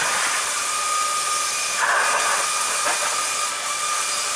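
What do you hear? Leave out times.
Thunder from a storm played back sped up about fifteen times, so it comes through as repeated short crackling bursts over a steady hiss.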